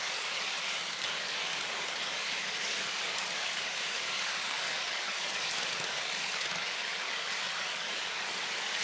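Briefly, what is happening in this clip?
Live-steam scale locomotive with Walschaert valve gear running along its track, a steady hiss of steam and running noise with no distinct beat. It is running almost in mid-gear, at short cutoff, which its well-set valves allow.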